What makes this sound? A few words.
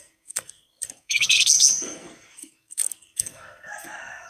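songbird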